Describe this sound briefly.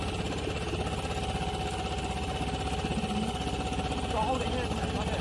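Small outboard motor on an inflatable boat running steadily.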